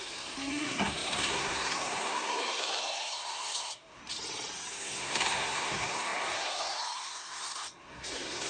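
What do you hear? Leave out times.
CNC metal spinning lathe forming a spinning sheet-metal blank: the forming roller rubs and scrapes along the metal with a harsh hiss and gliding tones.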